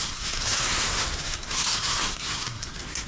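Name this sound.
plastic bag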